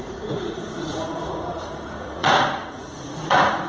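Two sharp knocks on wooden furniture about a second apart, after a moment of low handling noise.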